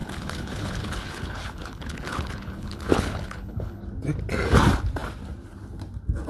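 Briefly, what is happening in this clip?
Clear plastic wrapping crinkling and rustling in irregular bursts as plastic-wrapped chair parts are lifted and handled.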